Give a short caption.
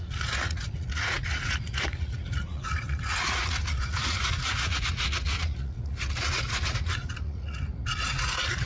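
Wooden boards scraping and rubbing against gravel and dirt as they are shifted into place, in irregular strokes.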